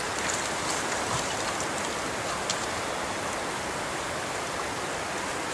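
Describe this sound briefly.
Steady, even outdoor hiss with a few faint ticks.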